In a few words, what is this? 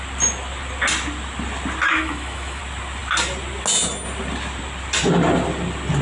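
metal clinks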